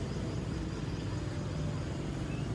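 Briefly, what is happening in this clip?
City street traffic: a steady rumble of cars and motorcycles driving along the avenue.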